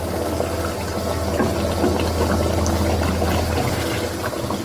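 Thick chicken curry gravy simmering in the pan as a wooden spatula stirs through it: wet bubbling with scattered small clicks, over a low steady hum.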